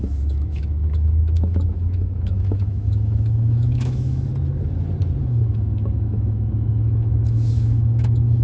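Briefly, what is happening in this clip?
Car being driven, engine hum and road noise heard from inside the cabin.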